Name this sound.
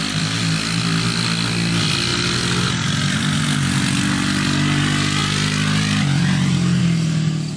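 ATV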